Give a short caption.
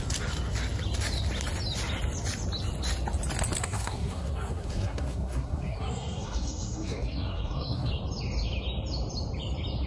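Woodland songbirds singing: several birds with falling trills and runs of quick repeated high notes, over a steady low rumble.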